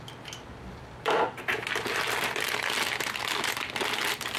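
Clear plastic bag crinkling as it is picked up and handled: a sharp rustle about a second in, then continuous crackling.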